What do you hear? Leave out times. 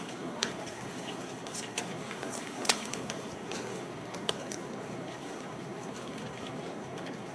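Paper wrapping crackling and rustling in a few short, separate crackles as it is handled and worked loose from around a plant pot.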